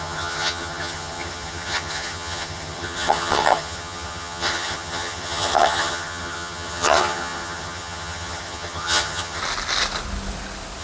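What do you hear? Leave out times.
A few scattered sharp clicks and knocks over faint background noise.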